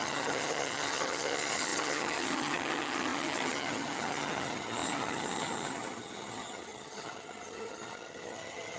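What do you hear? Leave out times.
An orange-and-green striped JR commuter train passes on the adjacent through track, its wheels clattering over the rail joints.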